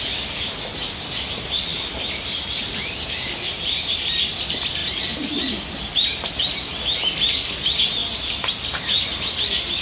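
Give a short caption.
Many small birds chirping and twittering in dense, rapid, overlapping calls throughout, over a steady low background rumble.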